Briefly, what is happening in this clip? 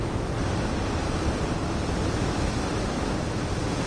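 Ocean surf making a steady, even rushing noise, with no separate wave crashes standing out.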